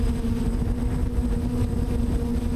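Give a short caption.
DJI F450 quadcopter's four electric motors and propellers whining at a steady pitch, loud and close as heard from the onboard camera, over a rushing noise.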